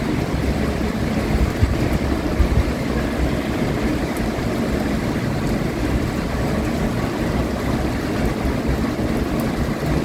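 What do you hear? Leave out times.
Steady rain falling, an even hiss.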